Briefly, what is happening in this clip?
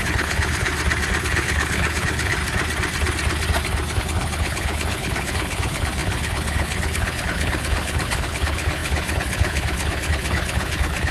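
Antique International stationary gasoline engine running and driving a piston water pump by a flat belt: a steady, rapid mechanical clatter over a low hum, with water pouring into a metal pail.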